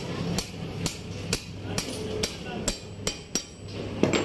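Hammer blows on a steel tubular drift, driving a ball bearing down onto a motorcycle crankshaft: about ten sharp metallic strikes, roughly two a second.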